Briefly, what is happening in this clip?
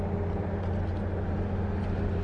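A bus engine running steadily as the bus drives along, a continuous low drone with road noise, heard from inside the cab.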